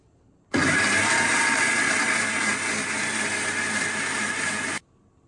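Electric mixer-grinder (mixie) running in one burst of about four seconds, grinding wet masala to a smooth paste in its steel jar. It starts sharply about a second in and cuts off abruptly.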